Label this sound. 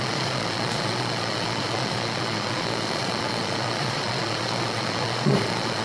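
hand tools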